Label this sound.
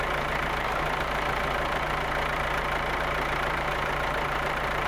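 engine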